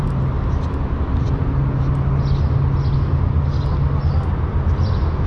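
Steady rumble of road traffic, with low engine hums drifting in pitch, and faint short high chirps every half second or so.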